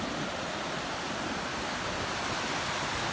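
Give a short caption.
Ocean surf: waves breaking and foam washing over the shallows in a steady rushing noise.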